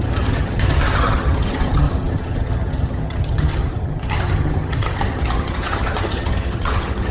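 Many light, irregular taps and clicks over a steady low hum.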